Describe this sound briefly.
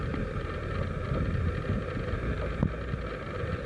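Farm machinery engines running in a field: a tractor and a bale stacker, with wind buffeting the microphone.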